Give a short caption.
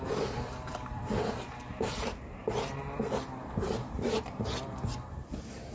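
Hands scraping and sweeping small squares of raw noodle dough across a floured wooden board.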